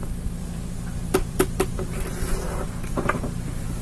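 Fingers tapping on tarot cards on a wooden table: three quick taps about a second in and a couple more near three seconds, with a soft rustle between them. A steady low hum runs underneath.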